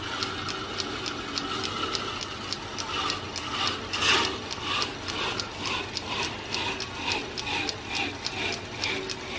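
Metal lathe running with a white oak workpiece spinning in its chuck as a fine-toothed hand saw is held against it to saw it off. Rapid, even ticking about four times a second over a steady rasp.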